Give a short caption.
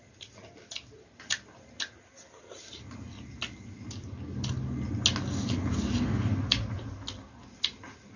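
Close-up chewing of rice and masaura curry, with many sharp wet mouth clicks and small crunches.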